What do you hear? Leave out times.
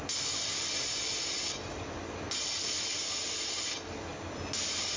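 Automatic fiber laser welder making ring welds in stainless steel pillow plate.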